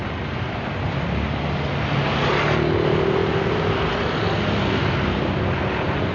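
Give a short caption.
Car engine running at low speed as a sedan creeps past, over steady street traffic.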